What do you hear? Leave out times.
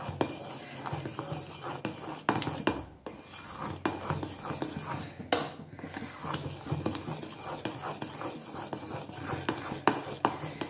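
A hand stirring and beating thick dhokla batter of gram flour and semolina in a stainless steel bowl. It makes a continuous wet stirring noise with irregular clicks and knocks against the bowl.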